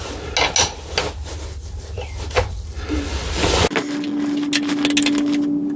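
Steel ring spanner clinking on a pit bike's rear axle nut as the nut is loosened. There are a few sharp metallic clicks, the loudest about half a second in. A faint steady hum takes over about three and a half seconds in.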